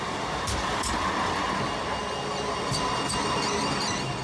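Tram running along the track, its wheels knocking twice over rail joints as pairs of sharp clicks about a third of a second apart, over a steady rolling rumble.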